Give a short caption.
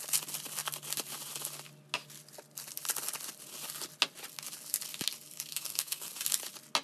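Plastic bubble-wrap bags crinkling and rustling as they are handled and pulled off plastic slime tubs, with irregular sharp crackles throughout.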